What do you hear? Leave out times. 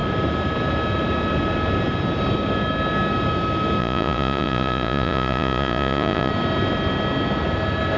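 Turbine helicopter running, heard from inside the cabin: a steady high turbine whine over the dense rotor and engine noise as it lifts off and climbs.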